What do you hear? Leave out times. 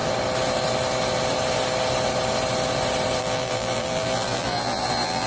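Riccar R25 upright vacuum running on one suction motor with its brush roll switched to high speed.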